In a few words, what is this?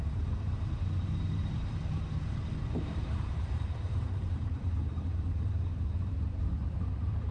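car engine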